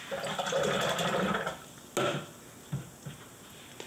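A watercolour brush swished in a jar of rinse water for about a second and a half, then a single sharp tap and two lighter knocks.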